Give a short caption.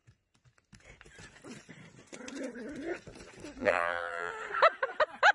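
Small dog whining.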